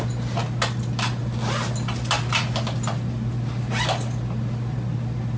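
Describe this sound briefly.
Clothes rustling as they are pulled on and handled, with scattered sharp clicks.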